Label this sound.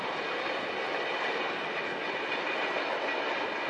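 train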